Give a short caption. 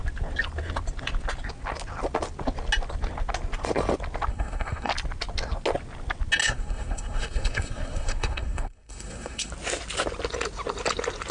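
Close-up eating sounds of a person chewing and slurping soft, syrup-soaked Indian milk sweets such as rasmalai and rasgulla, with many sharp wet mouth clicks.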